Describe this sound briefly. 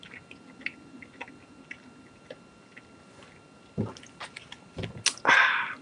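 A person chewing beef jerky with the mouth closed: faint, scattered wet mouth clicks.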